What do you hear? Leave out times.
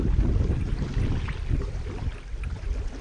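River water splashing and gurgling against a kayak's hull close to the waterline as it moves through a riffle, over a steady low rumble.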